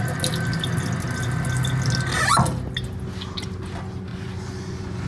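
Kitchen tap running into a stainless steel sink, shut off about two seconds in with a falling sweep as the flow stops, then a few faint drips.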